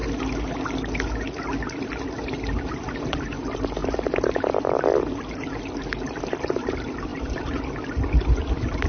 Stefan, a frog from Poland.
Sorry, he is actually a toad!
So, this is a recording of a toad in the pond. I recommend to watch the video, especially the second one, which will explain the bad quality of a second sound.
sound, frog, water, badquality, toads, croak, ambience, noise, frogs, field-recording, pond, toad, nature, ambient